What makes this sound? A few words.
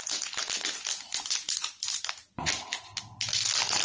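card pack wrapper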